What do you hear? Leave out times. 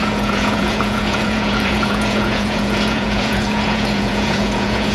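Acetone poured in a thin stream from a glass measuring cup into a glass mason jar, a steady trickle of liquid into liquid, over a constant low hum.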